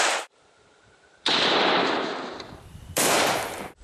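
Three sharp 5.56×45 mm rifle shots from an M855 62-grain load fired into a ballistics-gel block, about a second and a half apart, each followed by a ringing echo. The first and third shots cut off short.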